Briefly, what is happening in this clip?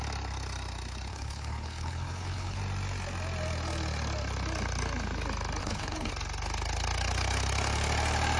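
Ford 3600 tractor's three-cylinder engine running steadily.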